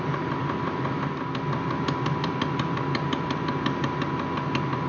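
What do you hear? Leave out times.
A small electric workshop machine running steadily with a hum, a steady whine and a faint high tone.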